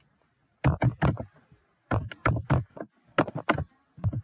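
Typing on a computer keyboard: sharp key clicks in quick runs, starting about a second in, with a short gap before the second run.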